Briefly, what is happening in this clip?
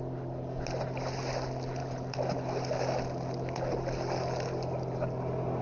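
A small fish reeled up beside a kayak and lifted out of the water.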